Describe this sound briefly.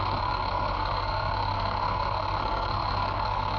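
2010 International MaxxForce DT inline-six turbo diesel idling steadily.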